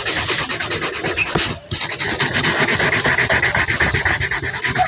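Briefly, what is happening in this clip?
Green colored pencil rubbing on paper in steady back-and-forth shading strokes.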